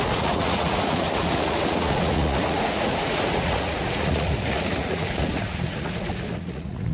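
2024 Toyota Tacoma i-Force Max pickup driving slowly through mud and puddles: its 2.4-litre turbo four-cylinder engine running low under the splash and slosh of tyres in muddy water. The sound fades as the truck pulls away, the hiss dropping off near the end.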